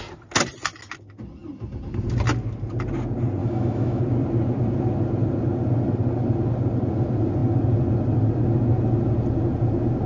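Keys jangling and clicking in the ignition, then a car engine starts about one and a half seconds in and settles into a steady idle.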